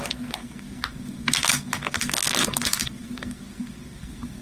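Clear cellophane wrapping crinkling in short bursts as it is handled, loudest from about one and a half to three seconds in.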